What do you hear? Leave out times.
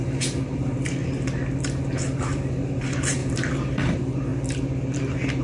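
Close-up mouth sounds of eating a chicken wing: wet chewing, lip smacks and many small clicks.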